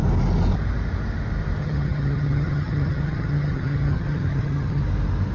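Car engine and road noise heard from inside a moving car: a steady low rumble that drops abruptly in level about half a second in, then runs on quieter with a steady low hum.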